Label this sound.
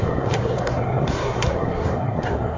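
air rifle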